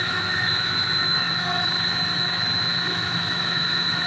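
Corn puff snack extruder production line running: a steady machine hum with a constant high-pitched whine over it.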